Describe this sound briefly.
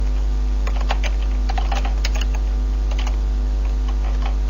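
Computer keyboard being typed on, an irregular run of short key clicks, over a steady low electrical hum.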